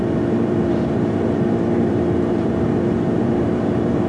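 Steady fan hum: a level drone holding a few constant tones. A faint brief high tick comes near the end.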